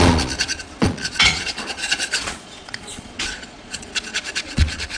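A large knife scraping and cutting meat off a cow's foreleg bone, in quick rasping strokes, broken by several heavy knocks, the loudest just after the start and another near the end.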